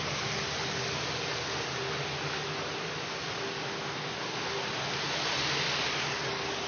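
Steady rushing background noise with a constant low hum underneath, unchanging throughout.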